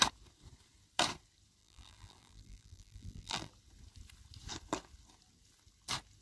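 A series of sharp strikes, five in all, about one to two seconds apart at an uneven pace, with quiet low rustling between them.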